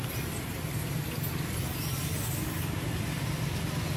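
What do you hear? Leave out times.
Low, steady rumble of a motor vehicle engine running.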